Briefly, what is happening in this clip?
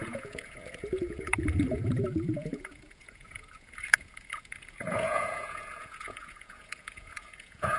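Underwater sound picked up by a GoPro inside its waterproof housing.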